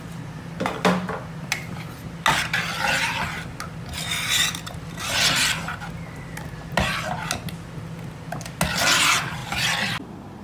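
Stainless steel ladle scraping around the inside of a ceramic pot while stirring thick mushroom soup, in about six separate strokes with a few sharp clinks of metal on the pot.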